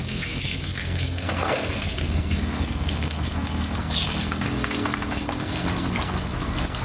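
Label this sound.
hose water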